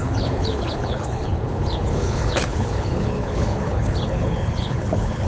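Outdoor ambience: a steady low rumble with scattered short, high chirps of birds and a brief sharp click about two seconds in.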